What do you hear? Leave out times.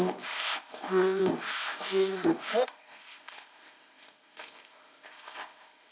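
Stand-up hand pump inflating an inflatable kayak's floor chamber.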